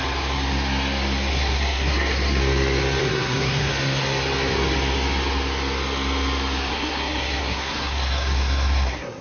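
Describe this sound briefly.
Dyson V15 Detect cordless stick vacuum with the High Torque cleaner head running over a rug.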